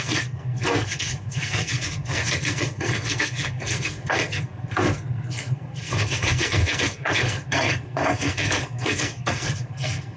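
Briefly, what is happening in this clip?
Pestle (ulekan) grinding shallots, garlic, chilies and shrimp paste in a cobek mortar.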